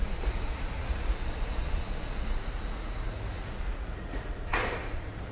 lisbon, campo dos martires - garage soundwalk
kind of vertical soundwalk over 3 stories from ground level in the park to the underground garage levels. i forgot to switch of my phone, so at about 45sec the mobile disturbs the recording. i have left it in because it indicates also the change of network cells, while changing the city layers.